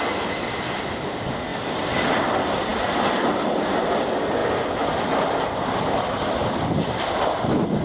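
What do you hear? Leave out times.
Jet engines of an easyJet Airbus A320-family airliner.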